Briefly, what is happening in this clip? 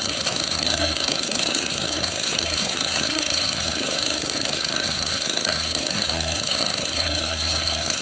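Small model twin-cylinder steam engine of a model boat steam plant running, with a steady high hiss of steam.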